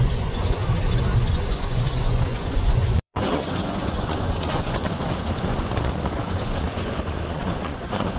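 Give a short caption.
A moving bus's engine and road rumble with wind noise, heard from inside while it drives at speed.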